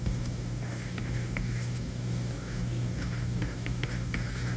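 Stylus handwriting on a tablet's glass screen: a string of faint ticks and short scratches as letters are written, over a steady low hum.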